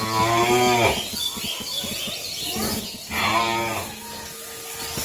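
Cow mooing twice: a call of about a second, then a shorter one a little over three seconds in.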